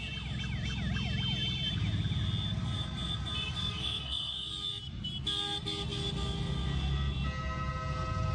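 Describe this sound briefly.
A parade of motorcycles rumbling past in a steady stream.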